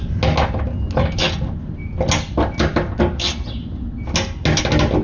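Irregular clusters of sharp metallic clicks and clacks from a hand tool on the fuel sender's mounting nuts as they are snugged down in turn.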